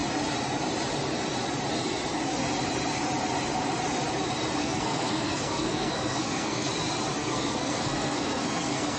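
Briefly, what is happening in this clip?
Fighter jet cockpit noise in flight: the engine and rushing air make a steady, unchanging noise, with a faint high whine.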